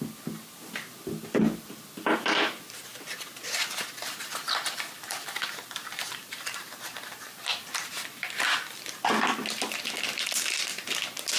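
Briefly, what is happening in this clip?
Packaging being handled: a small cardboard parts box opened and a plastic bag crinkled as a rifle part is unwrapped. A couple of sharp knocks come first.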